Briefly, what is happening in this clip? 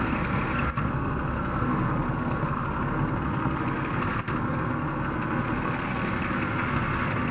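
International 4300 truck's diesel engine running steadily as the truck moves slowly.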